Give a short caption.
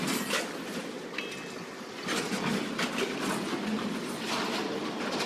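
Derailed freight train's boxcars rolling off the rails, a rumbling, grinding run of steel wheels and cars over broken track and dirt, with repeated metal clanks and bangs.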